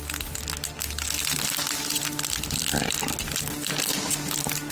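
Foil Pokémon booster pack crinkling and tearing as it is pulled open by hand, with a low rumble underneath in the first half.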